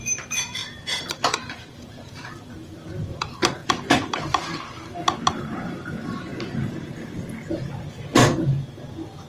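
Knife blade cutting through syrup-soaked semolina cake in a glass baking dish, clicking and tapping against the glass in scattered strokes, with one sharp, louder knock about eight seconds in.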